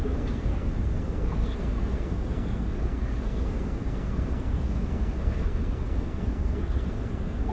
Kissamos, Crete, at the abandoned ship
standing at the abandoned ship